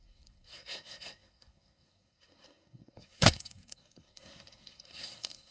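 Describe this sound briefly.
Corona RazorTOOTH pruning saw cutting through a snow-covered branch in short, uneven strokes.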